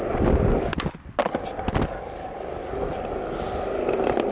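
Skateboard wheels rolling on concrete with a steady rumble; a little after a second in, a sharp pop of the tail, a brief quieter moment, then the clack of the board landing from a small jump.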